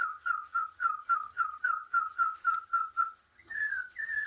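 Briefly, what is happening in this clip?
A man whistling through pursed lips to imitate a forest bird call.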